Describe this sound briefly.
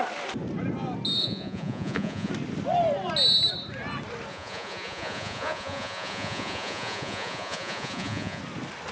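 Three short referee whistle blasts.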